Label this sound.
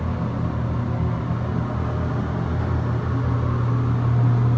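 fan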